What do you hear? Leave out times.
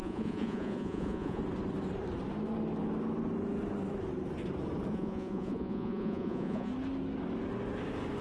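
Sand rail engine running hard under load, its pitch rising and falling as the throttle changes.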